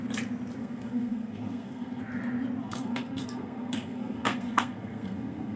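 Wet chewing and lip-smacking of someone eating fried chicken 65 with his fingers. Short sharp smacks and clicks come scattered through, the loudest a little after four seconds in.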